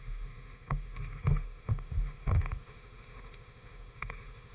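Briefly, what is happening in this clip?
Honda FourTrax 300 ATV engine idling steadily.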